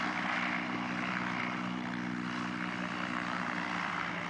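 Antonov An-2 biplane's nine-cylinder Shvetsov ASh-62 radial engine and propeller at high power on the takeoff run, a loud, steady drone with a rasping propeller noise over it.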